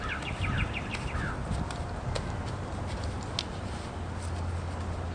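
A bird trilling, a rapid run of short high notes with a few falling chirps, which ends about one and a half seconds in. A few sharp clicks follow, and a low steady hum comes in near the end.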